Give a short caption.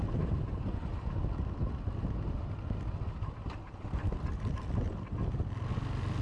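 Cruiser motorcycle engine running on the move, mixed with heavy wind noise on the handlebar-mounted phone's microphone.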